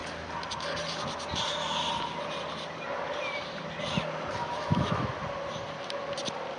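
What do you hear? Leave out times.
Bushwhacking through dense undergrowth: leaves and branches rustling and brushing against a handheld camera, with footsteps and twigs cracking in irregular sharp clicks.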